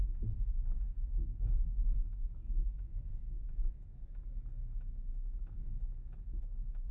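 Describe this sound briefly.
A car driving: steady low road-and-engine rumble, with frequent sharp knocks and rattles throughout.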